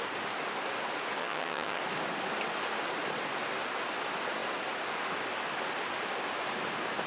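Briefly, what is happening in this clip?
Pouring rain falling steadily on a wooden deck, an even hiss.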